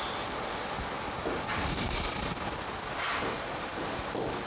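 Chalk scratching on a blackboard in a handful of separate strokes with pauses between, as lines are drawn and letters written.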